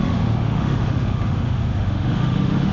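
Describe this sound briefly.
Husqvarna 300 two-stroke dirt bike engine revving up and down as it is ridden along a rough trail, its pitch rising and falling again and again.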